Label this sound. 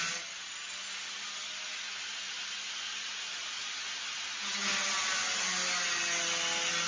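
angle grinder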